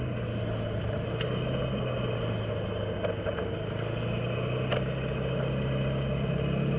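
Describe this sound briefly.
A jeepney's engine runs as the vehicle drives through city streets, over steady road noise. The engine note rises and falls several times with the driving.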